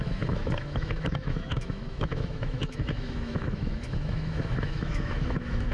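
Jet ski running at speed across choppy sea, with wind rumbling on the microphone and many sharp splashes and knocks.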